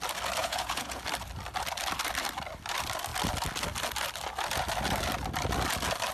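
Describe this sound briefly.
Plastic bag crinkling and rustling as it is waved and shaken for Malinois puppies to chase and bite.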